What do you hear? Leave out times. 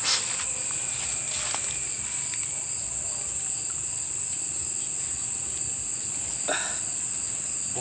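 Steady high-pitched chorus of crickets or similar insects, an even shrill trill that does not let up.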